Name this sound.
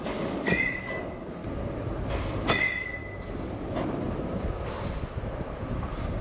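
baseball bat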